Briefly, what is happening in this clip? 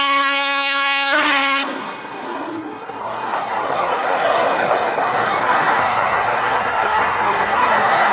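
Motorway traffic of lorries and cars, tyre and engine noise swelling and fading as each vehicle passes.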